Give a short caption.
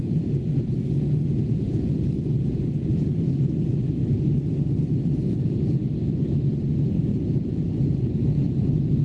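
Steady low rumble of engine and airflow noise inside the cabin of an Airbus A321-200 descending toward landing.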